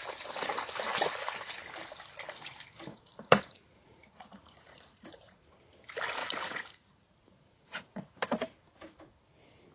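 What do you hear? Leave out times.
Water and small live fish pouring out of a tipped plastic bucket into lake shallows.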